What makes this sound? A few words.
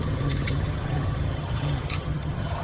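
vehicle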